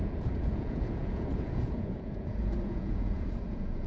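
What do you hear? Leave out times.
Road noise from a moving car.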